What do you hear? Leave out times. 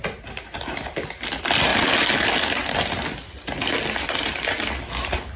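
Bulldog gnawing at a chew on a faux-leather dog bed.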